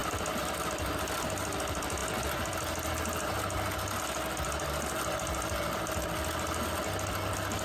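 Bernina Q24 longarm quilting machine stitching free-motion, its needle and hopping foot going up and down in a fast, even rhythm.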